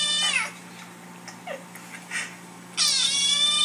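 Kitten meowing in a YouTube video, played through a laptop's speakers: one high-pitched meow that falls away at the start, and another about three seconds in.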